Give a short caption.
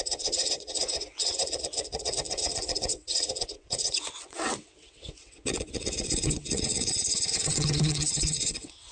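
Hand scraping of hardened gasket sealant off a Bendix Tu-Flo 500 air compressor's mating face, in runs of quick repeated strokes with brief pauses.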